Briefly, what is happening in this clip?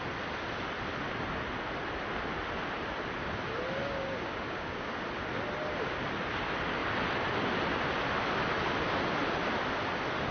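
Sea surf at low tide.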